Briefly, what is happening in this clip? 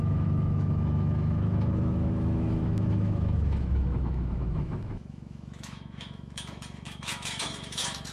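Utility vehicle engine running steadily, heard from inside the cab.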